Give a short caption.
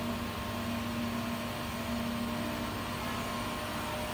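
Automatic pipe-elbow welding machine arc-welding a steel elbow: a steady electrical hum with a constant hiss.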